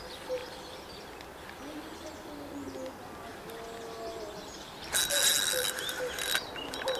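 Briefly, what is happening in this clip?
A bird calling in short, low notes, in runs of three or four, over faint river ambience.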